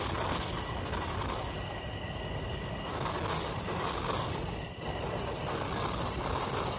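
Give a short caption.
Metro-North electric commuter train passing close by, loud, its wheels clattering over the rails in repeated bursts.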